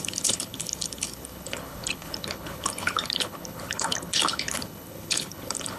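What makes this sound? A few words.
pouring water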